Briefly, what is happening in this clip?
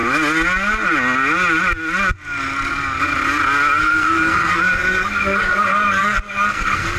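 Motocross bike engine revving up and down again and again as the rider works the throttle and gears around the track. It is heard from a helmet camera, with wind rushing over the microphone.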